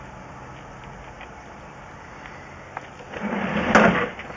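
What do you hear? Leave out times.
Drain-inspection camera and its push rod being pulled back through a sewer pipe.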